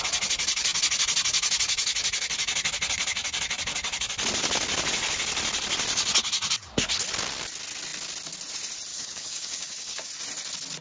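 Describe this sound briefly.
Sanding: a loud, even rubbing noise in three long stretches with two short breaks, after a quieter stretch of faint handling sounds.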